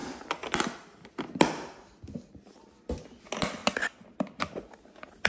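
Irregular sharp clicks and knocks from the latches and metal frame of a stackable rolling train case as its top section is lined up and latched on, the loudest about a second in and near the end.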